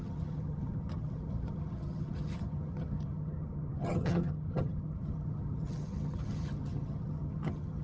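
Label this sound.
water splashing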